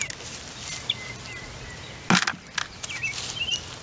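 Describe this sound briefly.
A small hand weeding fork digging and scraping in a mulched flower bed.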